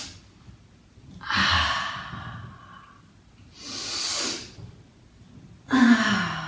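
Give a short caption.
A woman breathing hard through repeated pikes on a stability ball.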